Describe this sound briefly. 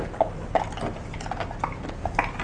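Yellow Labrador retriever chewing a potato chip.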